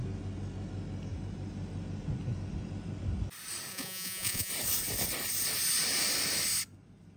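A low steady hum, then about halfway in a dental air syringe blows a loud, even hiss of air into the mouth for about three seconds and cuts off suddenly.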